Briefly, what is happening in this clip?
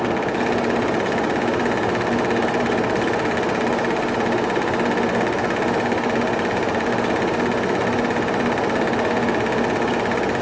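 A film projector running: a steady mechanical whirr with a constant hum, unchanged through the whole stretch.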